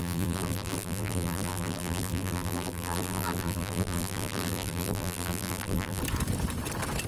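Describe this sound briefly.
Bike rolling fast down a dirt trail: tyres on dirt with a constant clatter and rattle from the bike, under a rushing of wind on the handlebar-mounted camera.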